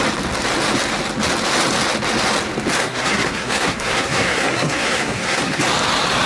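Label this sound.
siren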